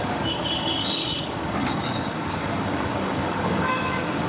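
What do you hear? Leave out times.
Steady street traffic noise with vehicle horns tooting several times.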